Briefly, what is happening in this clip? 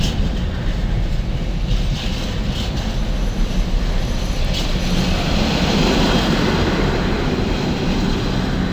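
Container freight train passing close by at speed: a steady, loud rumble of the wagons' wheels on the rails, with a run of clickety-clack wheel beats over rail joints.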